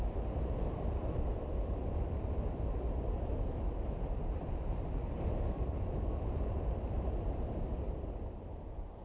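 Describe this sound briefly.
Airflow rushing over the microphone of a GoPro mounted on a hang glider in flight.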